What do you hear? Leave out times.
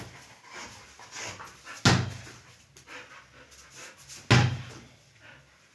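A Rottweiler panting while it plays ball.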